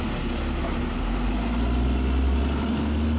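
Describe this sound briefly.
Peterbilt 320 garbage truck's engine running steadily.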